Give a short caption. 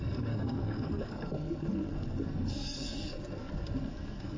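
Underwater scuba breathing.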